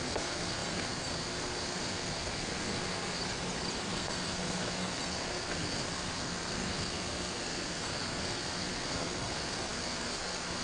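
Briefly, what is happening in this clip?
Steady outdoor background of insects chirping in a fast, even pulse, with a few faint clicks.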